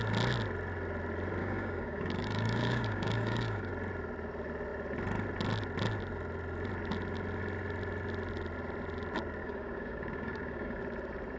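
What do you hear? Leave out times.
ATV (quad) engine running close by.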